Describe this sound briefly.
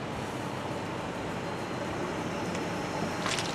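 A car's engine running as it rolls slowly over a ham on an asphalt driveway.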